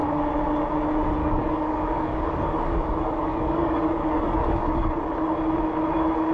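The Rad Rover e-bike's 26 x 4 inch fat tires humming on the pavement while riding at speed: a steady droning tone, over a low, uneven rumble of wind on the microphone.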